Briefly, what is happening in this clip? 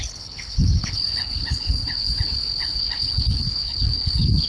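A steady, high insect trill, like a cricket.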